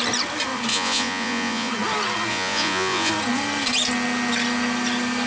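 A few sharp metallic clicks and clinks of hand tools working on a diesel engine's cylinder head and valve train, over a steady background hum.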